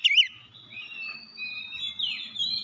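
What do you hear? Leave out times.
Oriental magpie-robin singing.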